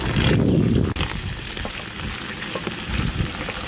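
Green peas going into a large pot of water: a loud rush of splashing in the first second, then softer water sounds.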